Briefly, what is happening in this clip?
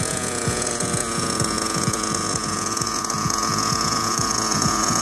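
Small nitro engine of an RC buggy running at a steady idle.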